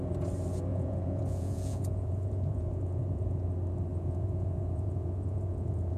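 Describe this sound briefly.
Car engine running at a steady low speed, heard from inside the cabin as a constant low drone, with faint light rattles on top.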